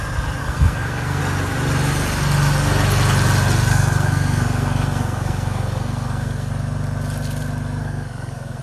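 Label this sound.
vehicle engine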